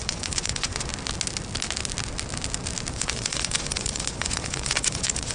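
Crackling wood fire: irregular sharp pops and snaps over a soft steady hiss.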